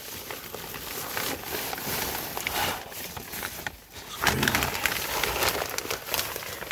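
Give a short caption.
Plastic vapor barrier sheeting crinkling and rustling under a person crawling across it.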